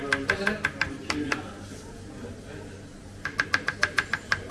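Knife chopping green chili peppers on a plastic cutting board: two quick runs of sharp taps, about five a second, with a pause between them.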